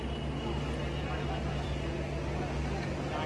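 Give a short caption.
An engine running steadily with a low, even drone, with people talking in the background.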